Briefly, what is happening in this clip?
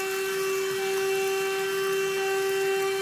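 Niecarva 12-volt, 150 W handheld car vacuum running: a steady motor whine over rushing airflow as its brush nozzle sucks dirt and gravel off car floor carpet. The speaker calls it very quiet.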